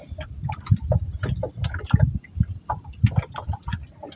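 Water slapping and knocking against the hull of a small wooden outrigger boat, in irregular low thuds about once or twice a second.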